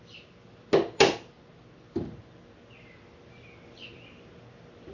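A workpiece being tapped down with a hammer to seat it in a milling-machine vise: two sharp taps about a second in, a quarter-second apart, then a lighter one about a second later.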